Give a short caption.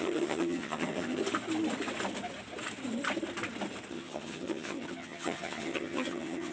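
A flock of domestic pigeons cooing together in a small enclosed loft, many low coos overlapping without a break.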